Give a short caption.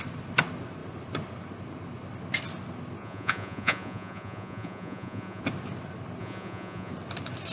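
Plastic Lego bricks clicking and rattling as pieces are handled and pressed together: scattered sharp clicks, with a quick cluster of them late on.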